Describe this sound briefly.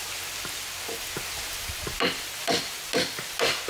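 Machete chopping notches into a green bamboo pole.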